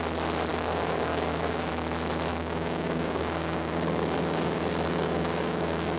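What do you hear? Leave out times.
Cessna 172's piston engine and propeller droning steadily at takeoff power through the takeoff roll and climb-out, heard from inside the cabin.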